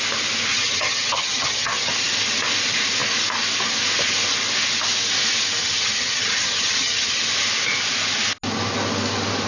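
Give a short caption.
Ground beef and chopped onions sizzling as they fry in a stainless steel pot, being cooked until the meat's juices evaporate. A wooden spoon stirs them, with scattered small scrapes and knocks against the pan.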